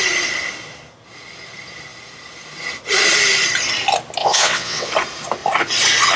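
A man breathing out heavily twice, then a run of sharp crackles and crunches from a fortune cookie being broken and chewed.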